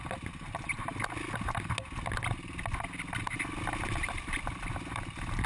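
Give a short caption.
Yamaha YZ450F single-cylinder four-stroke dirt bike engine running as it is ridden over a rough, rocky trail, with frequent knocks and rattles from the bumps.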